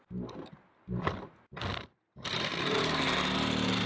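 Reciprocating saw cutting through painted plywood. There are three short bursts of the saw in the first two seconds. After a brief pause it runs steadily from about two and a half seconds in as the blade cuts through.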